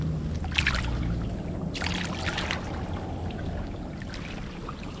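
A small bream splashing in shallow water as it is released by hand, in short bursts about a second in and again around two seconds in, over a steady low rumble.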